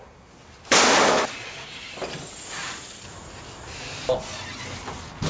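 A sudden loud burst of hissing noise about a second in, dropping after half a second to a lower, steady hiss that carries on for several seconds.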